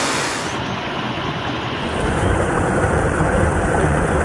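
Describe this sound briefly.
Waterfall cascading down rock steps: a steady, loud rush of falling and splashing water.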